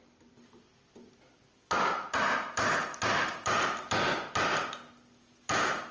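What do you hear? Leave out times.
Carver's mallet striking a gouge that is cutting into limewood.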